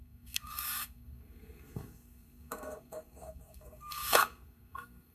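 LEGO Spike Prime motor driving the robot arm's claw in three short runs of a second or less, with small plastic clicks and knocks between them as the claw closes and grips a cup. The arm is programmed to grip while its touch sensor is held.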